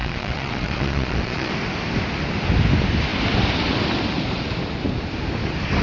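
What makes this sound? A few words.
ocean waves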